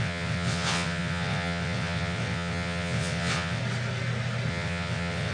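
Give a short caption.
A steady low mechanical hum.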